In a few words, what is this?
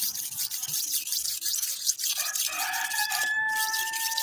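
knife sharpening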